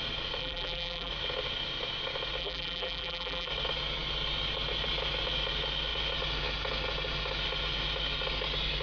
hosingen, centre d'intervention, signals and alarm sounds - hosingen, centre dintervention, radio communication
Here a short example of radio communication, a technique that is nowadays not so often in use anymore in the daily praxis of the operational briefings.
Hosingen, Einsatzzentrum, Funkverbindung
Hier ein kurzes Beispiel einer Funkverbindung, eine Technik, die heutzutage im täglichen Leben der Einsatzbesprechungen nicht mehr so oft genutzt wird.
Hosingen, centre d'intervention, communication radio
Maintenant un petit exemple de communication radio, une technique qui n’est plus aussi utilisée aujourd’hui dans la pratique des relations opérationnelles.